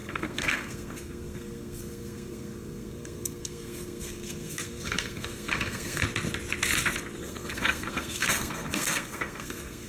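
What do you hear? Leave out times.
Newspaper pages being handled and turned.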